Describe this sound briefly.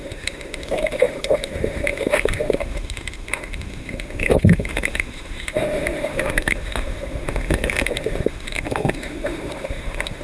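Muffled underwater sound from a submerged GoPro in its waterproof housing: steady water swishing and gurgling, broken by a few sharp knocks and thumps.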